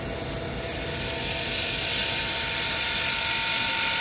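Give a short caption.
Steam-hauled excursion train behind Baldwin 4-6-2 Pacific #425 rolling by: fast clicking and rattling of wheels and running gear with a hiss and a faint steady squeal.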